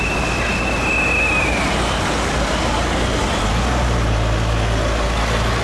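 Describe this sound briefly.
Motorcade vehicles passing close on a wet road.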